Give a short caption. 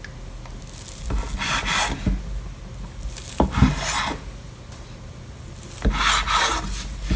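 Soft bread dough being worked on a wooden cutting board: hands folding and pressing the dough, and a knife cutting through it into portions. Irregular rubbing and rustling, with a few dull knocks of the knife or hands on the board.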